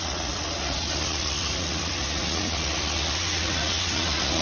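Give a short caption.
Pressure washer running.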